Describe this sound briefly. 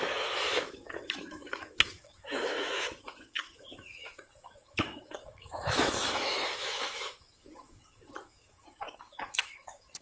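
Close-up eating sounds of a person eating curry and rice by hand: wet chewing and lip smacks, with several longer wet slurps.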